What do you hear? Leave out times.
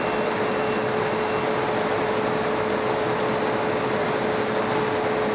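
Laser cutter running while it engraves a tile: a steady fan-like rush with a constant mid-pitched hum.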